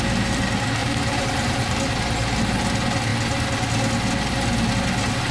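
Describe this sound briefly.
Metal-cutting horizontal band saw running empty on a dry test run, coolant pump off: its three-phase motor and drive give a steady hum with a steady high tone as the blade runs and the saw bow slowly lowers under its feed.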